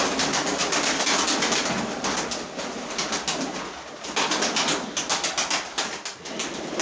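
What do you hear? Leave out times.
Domestic tumbler pigeons in a small loft: wings clattering in rapid flaps as birds take off and land, with some cooing.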